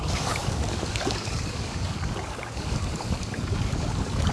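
Wind buffeting the microphone in a steady low rumble, with small waves lapping at the shore and a few faint ticks.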